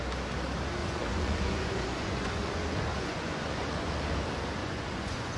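Steady outdoor background noise: a low rumble under a constant hiss, in the manner of city traffic around an open-air pitch.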